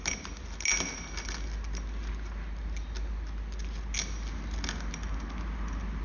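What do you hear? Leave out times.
Coins in a small glass bowl clinking against each other and the glass as a sun conure rummages through them with its beak. The clinks come singly and scattered.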